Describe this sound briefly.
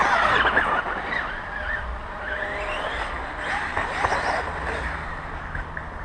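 RC motocross bike's motor whining.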